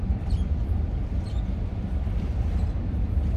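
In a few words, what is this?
rooster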